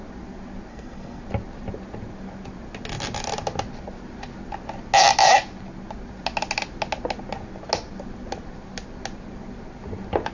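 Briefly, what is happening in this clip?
Nylon zip tie being pulled through its ratchet lock.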